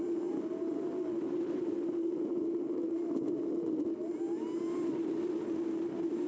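Steady drone of a vehicle driving at road speed, engine and road noise heard from the camera riding on it, holding one low, even pitch with a few faint rising and falling tones above it.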